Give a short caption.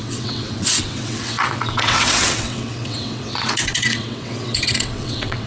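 Aerosol spray paint can spraying: several short hisses.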